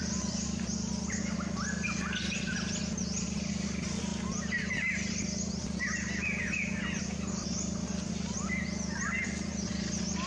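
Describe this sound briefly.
Birds chirping in short, scattered calls over a steady low hum.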